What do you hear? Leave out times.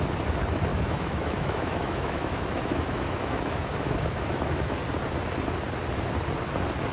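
Steady tropical rain falling on forest foliage and a wet dirt track.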